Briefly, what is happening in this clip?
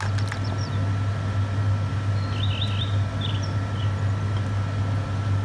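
A steady low hum runs throughout.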